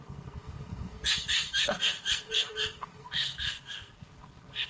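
An animal calling in a rapid series of short, high notes, about four a second, in three bursts, with one quick falling sweep about two seconds in.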